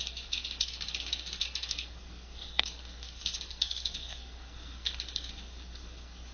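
Computer keyboard typing: a fast run of keystrokes for about two seconds, then a single louder click, then short runs of keystrokes, over a low steady hum.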